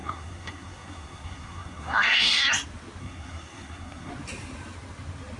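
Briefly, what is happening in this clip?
Cat meowing.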